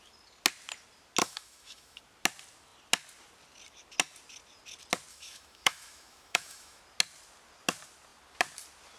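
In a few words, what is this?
ferro rod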